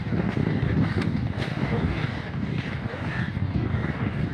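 Loud wind rumbling on a phone's microphone on a small outrigger boat at sea, with water sloshing and a few light knocks.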